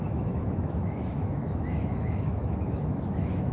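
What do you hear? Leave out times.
Outdoor park ambience: a steady low rumble, with several short bird calls scattered through it.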